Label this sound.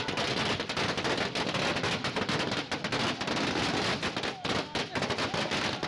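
firecrackers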